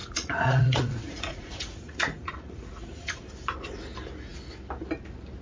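Scattered light clicks and taps of utensils against dishes during a meal, irregular and faint. A short low 'mm' hum from a person comes about a second in.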